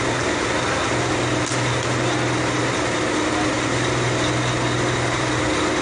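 A steady low mechanical hum from a running machine, with a faint rustle of paper wrapping being handled.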